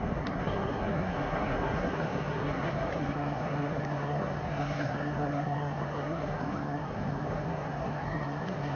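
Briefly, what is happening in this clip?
Large cruise ship's engines and thrusters running as it slowly pulls away from the dock: a steady low hum under a constant rushing noise.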